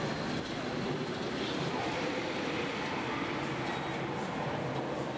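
Steel roller coaster train on the Incredible Hulk Coaster running along its track with a loud, steady rumble of wheels on rail.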